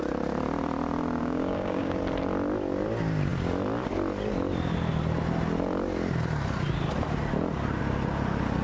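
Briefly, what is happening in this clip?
KTM 350 SX-F motocross bike's single-cylinder four-stroke engine under way, revving up and dropping back again and again, heard from a camera mounted on the bike.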